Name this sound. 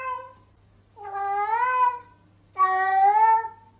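cat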